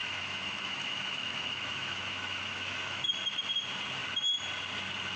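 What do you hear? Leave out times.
Steady hum of running paper-straw packing machinery.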